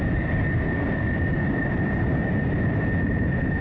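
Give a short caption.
Jet engine of a two-seat USAF F-16 at taxi power as the fighter rolls along the taxiway: a loud, steady rumble with a constant high whine on top.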